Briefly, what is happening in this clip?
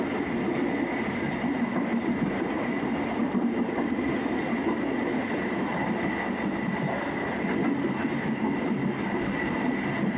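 Passenger train running at speed, heard from the rear of the last coach: a steady rumble of wheels on the rails with clickety-clack over the rail joints.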